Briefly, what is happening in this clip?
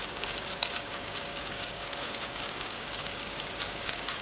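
Guinea pigs nibbling and crunching lettuce leaves.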